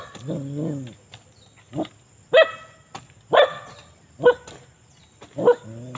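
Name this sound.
dog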